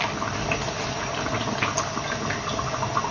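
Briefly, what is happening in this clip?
A pot of chickpeas in spiced water boiling, a steady bubbling with small pops here and there.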